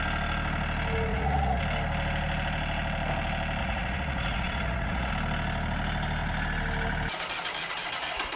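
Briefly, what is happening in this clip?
A John Deere compact tractor's diesel engine running steadily as it drives with a log raised in its front loader.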